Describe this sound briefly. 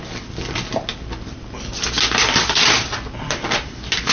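Cardboard mailing box being cut open: a blade scraping and slitting along packing tape in short irregular strokes, with tape tearing and paper rustling between them.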